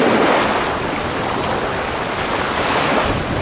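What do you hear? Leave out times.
Surf washing on a shore.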